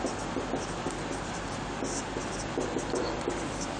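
A marker pen writing on a whiteboard: faint, short scattered strokes and taps as the words are written.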